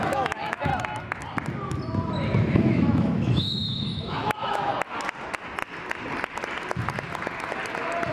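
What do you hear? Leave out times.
Gym game noise: many voices of players and spectators talking and calling out over a basketball bouncing on the hardwood floor, with repeated short knocks.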